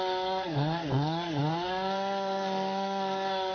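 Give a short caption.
Two-stroke gasoline chainsaw running at high revs while cutting through a log.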